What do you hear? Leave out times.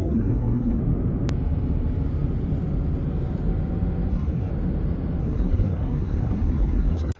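Steady low road rumble inside a car driving at highway speed.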